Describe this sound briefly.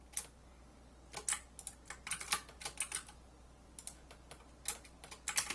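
Computer keyboard keys clicking in irregular bursts with short pauses between, over a steady low fan hum.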